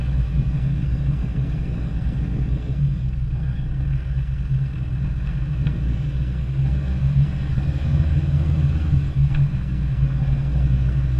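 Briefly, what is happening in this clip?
Land Rover Defender 90's engine running at low revs as it crawls through soft snow: a steady low rumble with a few light knocks.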